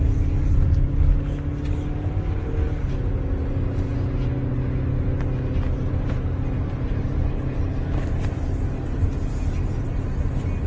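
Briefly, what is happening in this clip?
Road and engine noise inside a Hyundai SUV's cabin while it cruises on a freeway: a steady low rumble of tyres and engine.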